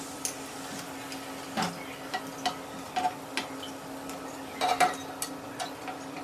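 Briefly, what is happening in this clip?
Wooden chopsticks and ceramic plate clicking and knocking against each other and against the pan as slices of sticky rice cake are set one by one into a shallow pan of boiling water. Scattered light clicks.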